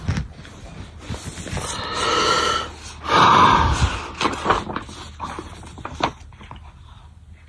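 A person's heavy breath close to the microphone, a long breath in and then a louder breath out about three and a half seconds in, with scattered small knocks and rustles of things being handled.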